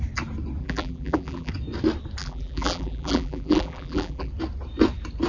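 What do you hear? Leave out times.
Close-miked eating: wet chewing and lip-smacking as sticky rice dipped in pounded mackerel chili paste is chewed, heard as a dense run of short mouth clicks and smacks.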